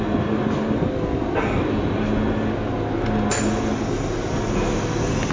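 Ex-Meitetsu Kiha 8500 diesel railcar heard from inside the car while running: a steady engine drone with the rumble and rattle of the car body and wheels on the track. A sharp clank about three and a half seconds in.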